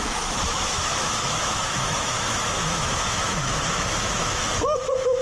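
Rushing water in an enclosed water-slide tube, heard from a rider's own camera as they slide down: a steady loud hiss of water. Near the end comes a short squeal that rises and falls in pitch.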